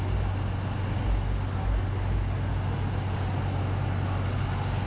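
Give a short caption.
City street traffic.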